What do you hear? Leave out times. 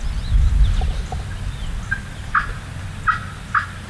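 Turkey calls.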